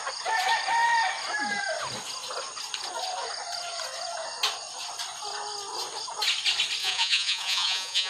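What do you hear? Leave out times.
A flock of caged white ready-to-lay pullets calling: a few drawn-out calls that bend up and down, and quick trains of rapid clucks, over a faint steady high hiss.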